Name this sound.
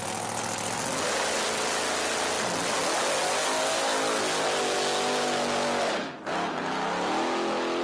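drag car engine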